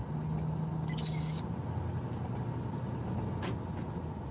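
Steady engine and road rumble heard inside a vehicle's cabin, with a single sharp click a little over three and a half seconds in.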